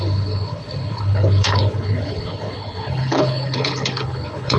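Three sharp clicks and a few lighter ticks, spread over a few seconds, as tools and a glue bottle are handled on a workbench, over a low steady hum.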